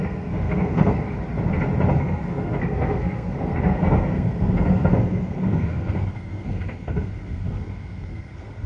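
Running noise of a JR 285 series sleeper train heard from inside the carriage as it crosses a river bridge: a loud, dense rumble and rattle of wheels on rails, quieter over the last few seconds.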